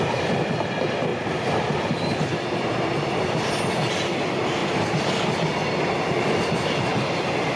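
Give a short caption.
A long freight train of container wagons rolling past at close range, a steady rush of wheel-on-rail noise.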